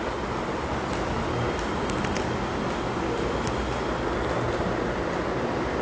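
Steady room background noise, a constant hum and hiss, with a few faint clicks about one and a half seconds in.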